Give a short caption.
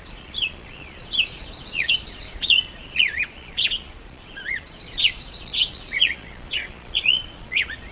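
Outdoor dawn-chorus-style birdsong: small songbirds chirping steadily.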